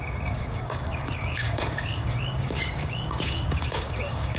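Tennis rackets striking the ball and the ball bouncing during a doubles point: a serve about a second in, then a quick exchange of sharp pops, the loudest about two seconds in, with volleys coming faster near the end.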